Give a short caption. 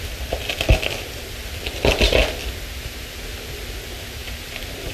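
A metal fork poking and scraping through a crisp salad, with scattered sharp clicks against the serving dish.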